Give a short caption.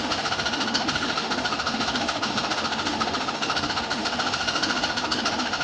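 Hand-cranked 1908 35mm film projector running, its mechanism making a fast, even clatter that holds steady throughout.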